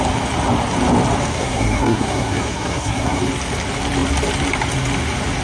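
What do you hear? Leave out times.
Steady rain falling in a thunderstorm downpour.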